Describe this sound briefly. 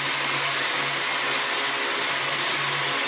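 Electric angle grinder with a sanding pad running steadily, sanding a strip of bamboo.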